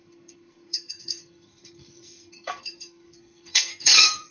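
Ghee heating in a steel kadhai, giving scattered faint ticks and crackles, with one louder crackling burst near the end, over a steady low hum.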